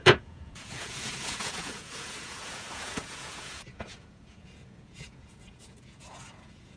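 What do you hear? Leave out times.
A single sharp knock.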